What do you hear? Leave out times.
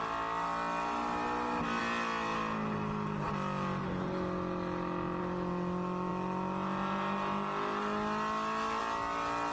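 Ministock race car's engine, a Ford Mustang LX notchback, running hard at speed, heard from inside the cockpit with road and wind noise.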